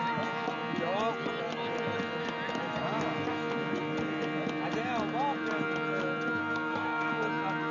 Obelių seniūnija, Lithuania - Rainbow shaman
European Rainbow Gatherings in the Baltics